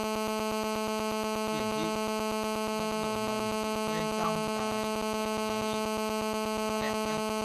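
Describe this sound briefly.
Steady electrical hum made of several held tones, unchanging throughout.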